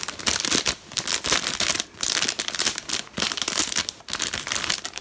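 Packaging rustling and crinkling as it is handled, in an irregular run of short crackles.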